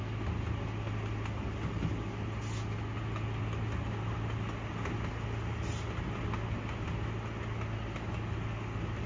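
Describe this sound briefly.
Engine of a small ride-on park train running steadily with a constant deep hum and rumble as it travels.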